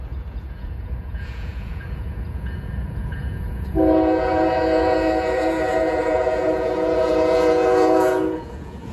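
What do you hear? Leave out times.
CSX diesel freight locomotive's air horn sounding a grade-crossing warning: a long blast, a short one.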